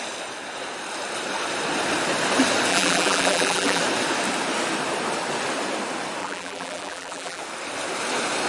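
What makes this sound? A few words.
waves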